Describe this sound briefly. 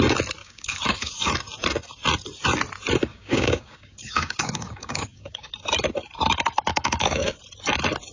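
A person biting and chewing hard ice close to the microphone: rapid, dense crunching with no break.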